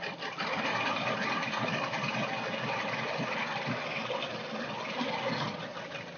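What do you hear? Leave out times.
200-horsepower Mercury outboard motor on a small speed boat running.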